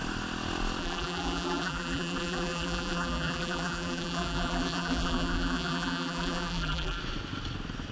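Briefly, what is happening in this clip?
Honda CRF450 dirt bike's single-cylinder four-stroke engine running under throttle while being ridden over sand.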